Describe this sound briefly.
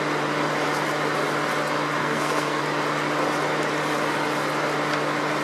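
Small electric fan running steadily.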